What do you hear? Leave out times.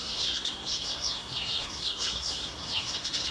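Ducklings feeding from a dish of dry mash: a dense, fast patter of small high clicks as their bills peck and rustle through the feed.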